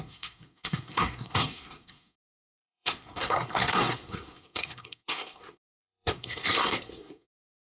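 Cardboard trading-card boxes being handled and opened: rustling and scraping cardboard in three irregular clusters of bursts, separated by silent gaps.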